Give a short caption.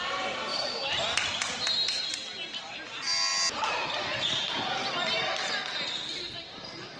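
Basketball game on a hardwood gym court: many short, high-pitched squeaks of sneakers on the floor and a basketball dribbling, with voices echoing in the gym.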